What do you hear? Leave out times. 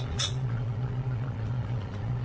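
A steady low hum with a few even tones above it, over a pan of chicken adobo boiling on an electric burner.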